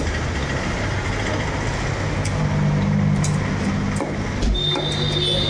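Steady low hum of a running engine, like an idling vehicle, with scattered sharp ticks of a large knife scraping and chopping small fish on a chopping block.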